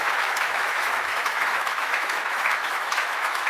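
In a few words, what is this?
audience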